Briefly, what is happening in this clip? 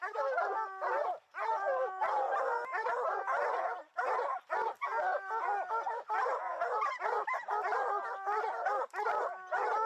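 A pack of bear hounds baying together at the tree, many overlapping long drawn-out bays and shorter barks without a break. This is the tree bark, the sign that the hounds have their bear treed.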